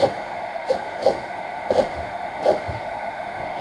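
Kitchen knife chopping kimchi on a plastic cutting board: about six short knocks of the blade hitting the board, irregularly spaced.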